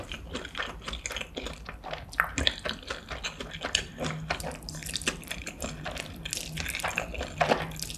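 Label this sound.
chewing food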